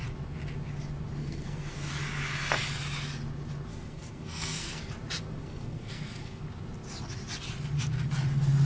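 Pages of a hand-bound sketch journal being turned by hand: paper rustling and sliding, with a few light clicks, over a low steady hum.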